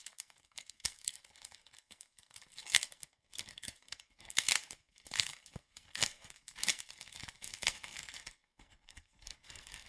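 Silver foil pouch being pulled and torn open by hand: irregular crinkling and crackling with short tearing bursts, loudest in the middle.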